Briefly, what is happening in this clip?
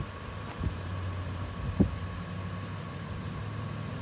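Toyota 4Runner's 4.0-litre V6 idling steadily.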